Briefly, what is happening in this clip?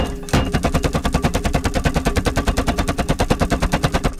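Power hammer pounding a red-hot leaf-spring steel bar.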